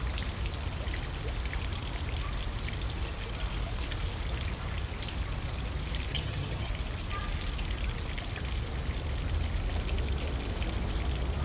Sao Paulo, parque Trianon fountain
- Jardim Paulista, São Paulo, Brazil